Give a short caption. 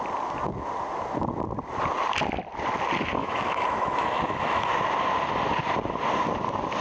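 Breaking sea surf and foam washing around a camera held at water level: a loud, steady rush of churning water, broken several times by sudden splashes and brief drop-outs.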